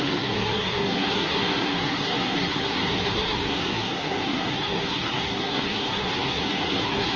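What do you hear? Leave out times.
Steady open-air ambience with wind buffeting the microphone.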